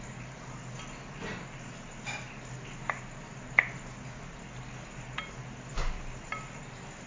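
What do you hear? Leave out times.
Wooden spoon stirring a wet dumpling filling in a glass mixing bowl: scattered light knocks of the spoon against the glass, some with a brief ring, over a steady hiss.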